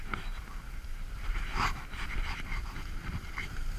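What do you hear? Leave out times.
Wind rushing and buffeting over the microphone of a downhill skier in motion, with skis hissing and scraping over packed snow and a few knocks.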